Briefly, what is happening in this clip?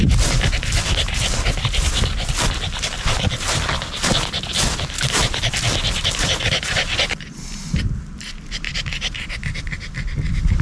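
Corgi panting, with its breaths coming in a quick, even run.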